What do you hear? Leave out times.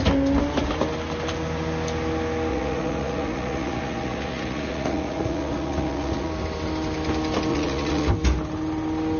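Garbage truck's hydraulic compactor cycling.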